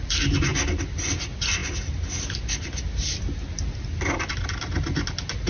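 Stampin' Blends alcohol marker's firm tip stroking across vellum: a series of short, faint scratchy strokes as a leaf is colored in from the back.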